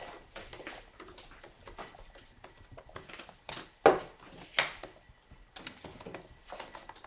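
Soft, irregular clicking of a laptop keyboard being typed on, with two louder knocks about four and five seconds in.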